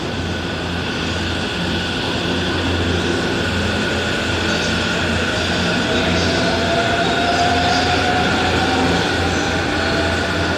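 E257 series 5500 subseries electric train pulling out of the station and running past, with a low running hum and a thin motor whine that rises slowly in pitch from about halfway through as it picks up speed.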